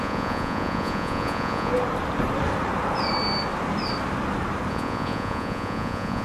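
Tram in motion, a steady even running noise. About three seconds in, two short high chirps sound a moment apart, each dipping in pitch and then holding.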